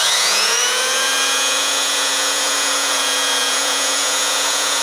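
Numatic Henry Xtra vacuum cleaner running with its Airobrush turbo brush spinning freely in the air, driven by the machine's suction. The whine rises in pitch over the first second as motor and brush spin up, then holds steady.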